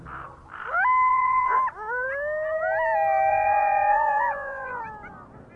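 Wild canids howling: one howl rises quickly into a held note about a second in, then a longer chorus of several overlapping howls at different pitches holds and slowly falls away near the end.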